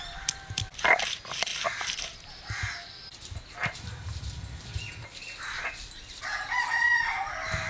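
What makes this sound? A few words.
rooster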